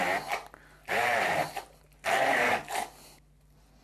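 Hand-held stick blender run in three short pulses, each under a second, puréeing a thick chickpea-and-tahini hummus mixture in a plastic jug.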